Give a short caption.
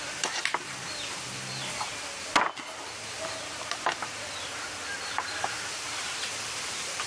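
Knife cutting through a raw poultry carcass on a wooden board, with irregular sharp knocks where the blade strikes the wood, a dozen or so spread over the stretch.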